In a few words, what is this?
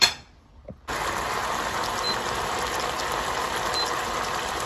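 frying pan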